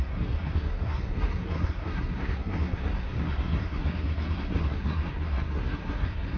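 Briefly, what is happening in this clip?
A BNSF train rolling past, a steady heavy rumble with the clickety-clack of wheels over the rail joints.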